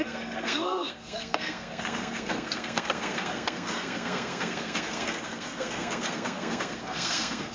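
Restaurant room noise: a dense wash of background din with a steady low hum under it, and a brief voice about half a second in.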